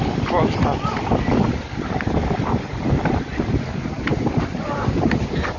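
Gusty bura wind buffeting the phone's microphone with a constant low, rumbling flutter. Voices come through faintly in the first second or two.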